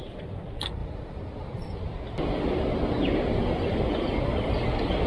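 Wind noise on the microphone, a steady low rumble that jumps louder about two seconds in, with a single sharp click about a second in.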